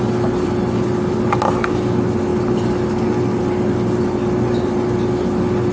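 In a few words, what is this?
room hum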